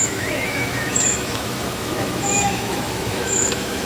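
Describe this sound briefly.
Outdoor ambience with birds chirping.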